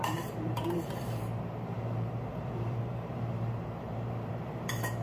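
Metal ladle clinking against a stainless steel saucepan as sauce is scooped out and spooned over a plate. There are a few sharp clinks near the start and two more near the end, over a steady low hum.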